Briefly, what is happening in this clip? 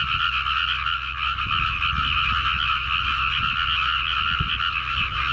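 Many frogs calling together in a dense, unbroken breeding chorus in a newly flooded rice paddy, the calls blending into a steady wall of sound at two pitches.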